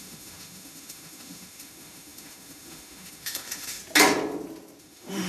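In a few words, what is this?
kitchen utensils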